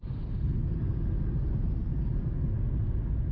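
Steady low rumble of a car's engine and tyre noise heard from inside the cabin while driving at highway speed on a wet road. It starts abruptly just after the beginning and then holds level.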